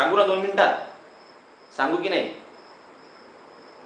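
A man's voice speaks briefly at the start and again for a moment about two seconds in. In the pauses a faint, steady, high-pitched tone carries on under the room.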